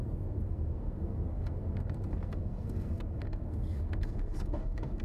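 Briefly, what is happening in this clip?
Car driving, heard from inside the cabin.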